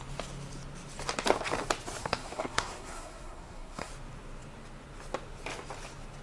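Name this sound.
paper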